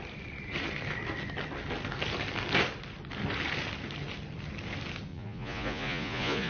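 Clear plastic bag crinkling and rustling in uneven bursts as a laptop box is worked out of it.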